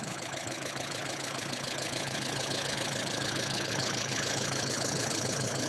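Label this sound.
tractor engine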